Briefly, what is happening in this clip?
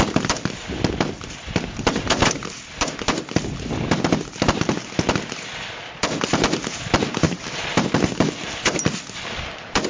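Rapid-fire rifle shooting along a whole firing line of AR-15 service rifles.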